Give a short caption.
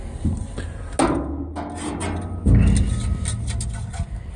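Scattered knocks, thumps and scrapes of boots and hands on a combine's sheet-metal deck and engine parts.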